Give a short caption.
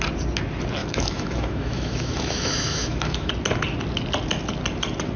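Close, faint chewing and mouth sounds of someone eating jajangmyeon noodles.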